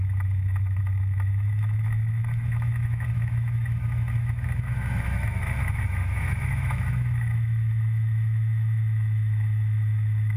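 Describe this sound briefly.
The two-stroke Rotax engine of an Aventura amphibious ultralight running loud and steady, heard close from a camera mounted on the aircraft, as it taxis and accelerates across water.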